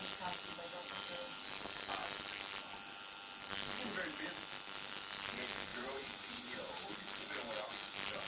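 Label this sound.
tattoo machine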